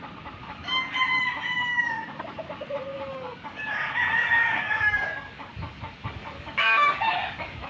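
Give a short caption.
Domestic roosters crowing and clucking: about six separate calls.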